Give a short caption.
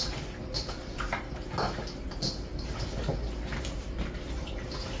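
Hands rubbing seasoning into raw chicken pieces in a stainless steel bowl: irregular wet squishing and smacking, with a few sharper knocks.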